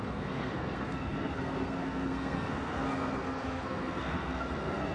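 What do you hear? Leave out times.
Amtrak stainless-steel passenger cars rolling past close by: a loud, steady rumble of steel wheels on rail, with occasional clacks over the joints and faint high ringing tones.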